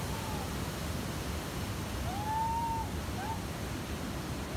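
Waterfall cascade: white water rushing steadily over rock. Above it come a few clear whistled notes that arch up and down, the longest about two and a half seconds in.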